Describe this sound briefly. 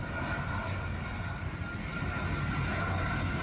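Jet engines of a twin-engine airliner passing low overhead on landing approach with gear down: a steady rumble with a high whine, growing louder.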